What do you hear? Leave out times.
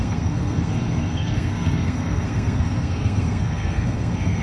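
Outdoor backyard ambience: a steady high-pitched insect drone over continuous low background noise, with small birds chirping now and then, in a few short bursts.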